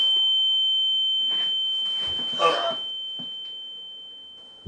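A steady high-pitched ringing tone, like ear-ringing in a film soundtrack, slowly fading away. A faint breath-like sound comes about two and a half seconds in, and a soft thump near the end.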